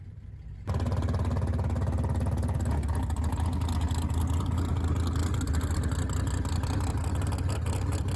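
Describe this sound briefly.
Loud drag race car engines running, with revving.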